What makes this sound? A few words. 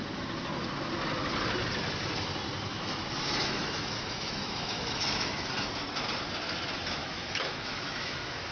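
traffic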